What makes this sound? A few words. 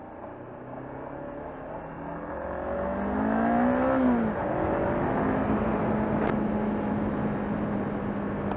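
motorcycle engine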